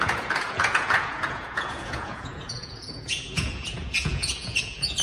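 Basketball bouncing on a sports-hall floor, with repeated knocks, and players' shoes squeaking in short high chirps from a little past halfway, echoing in the large hall.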